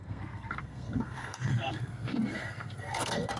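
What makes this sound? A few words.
skateboard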